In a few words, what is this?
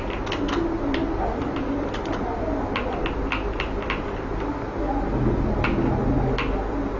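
keyboard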